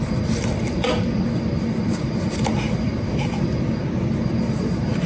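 Three sharp clicks of a kitchen knife as a tomato is sliced, the first, about a second in, the loudest, over a steady low hum.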